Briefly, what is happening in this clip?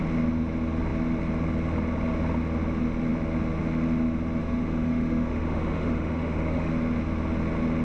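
Cessna 152's Lycoming O-235 four-cylinder engine and propeller droning steadily in cruise, heard from inside the cabin.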